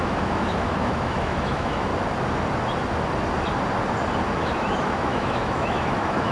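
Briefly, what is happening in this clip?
Steady outdoor background noise, an even rumble and hiss, with about a dozen faint, short, high bird chirps scattered through it.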